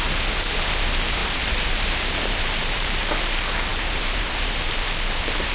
Rain-OC818
Recording of a light rain in a garden, with Nagra EMP preamp, Nagra VI recorder and Austrian Audio OC818 microphones in ORTF